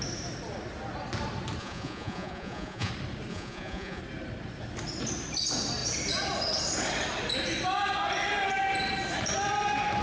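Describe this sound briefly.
A basketball bouncing on a hardwood gym floor, with shouting voices of players and spectators echoing in a large gymnasium.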